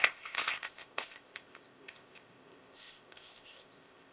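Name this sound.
card wrapper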